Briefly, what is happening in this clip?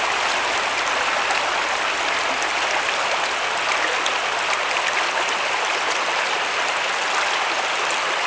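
Shallow river current flowing, a steady, even rush of water.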